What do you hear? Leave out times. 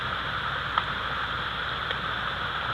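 Steady hiss with a low rumble underneath: the outdoor background noise picked up by a nest camera's microphone.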